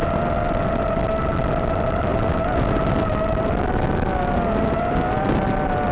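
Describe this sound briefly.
Electric motors and propellers of an FPV drone whining steadily over a rushing hiss.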